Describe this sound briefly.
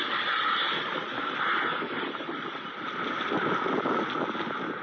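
Lockheed Martin F-35 Lightning fighter jet passing fast and low: a loud, sustained rushing roar from its single engine.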